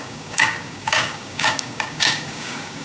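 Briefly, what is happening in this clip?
Hamann Manus E mechanical calculator being reset by hand: a string of about a dozen separate sharp metallic clicks and clacks.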